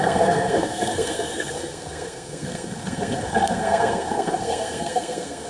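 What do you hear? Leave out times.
A scuba diver breathing through a regulator, heard underwater.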